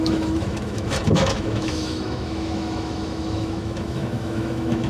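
Timber crane grapple handling a bundle of square-timber crane mats, with one sharp wooden knock about a second in. Under it runs the steady hum of the crane's hydraulics and the truck's engine.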